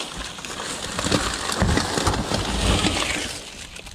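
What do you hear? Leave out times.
Plastic trash bags rustling and crinkling as gloved hands dig through them.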